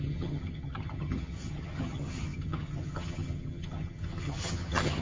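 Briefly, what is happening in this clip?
Wind on the microphone and water lapping at a bass boat's hull.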